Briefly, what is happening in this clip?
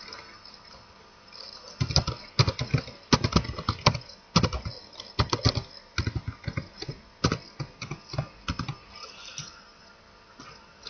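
Typing on a computer keyboard.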